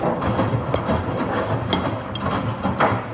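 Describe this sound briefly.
Drum of a Miele Professional PW 6065 Vario commercial washing machine tumbling wet laundry during the last rinse.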